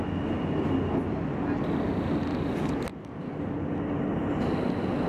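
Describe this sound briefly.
New York City subway car running, heard from inside the car: a loud, steady rumble and rattle of the train in motion.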